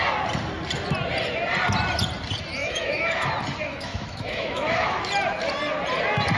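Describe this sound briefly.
Basketball dribbled on a hardwood court, with low thuds now and then, under the continuous shouting and chatter of players and crowd in a large, echoing arena.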